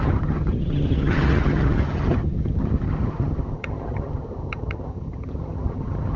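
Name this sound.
wind noise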